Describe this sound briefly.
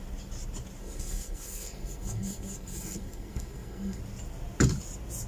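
A cloth rubbing and wiping over a Redmi Note 8's bare mid-frame, with scattered small clicks and taps from handling the phone.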